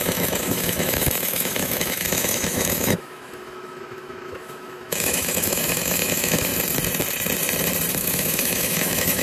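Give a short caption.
Stick (manual arc) welding of steel angle onto a steel ground rod.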